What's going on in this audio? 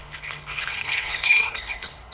Soundscapes > Other
Metal and plastic shuffled on concrete
Small metal tubes wrapped in plastic shuffled on a concrete floor. Recorded with a Zoom h1n.
tubes, concrete, shuffle, plastic, brush, soft, metal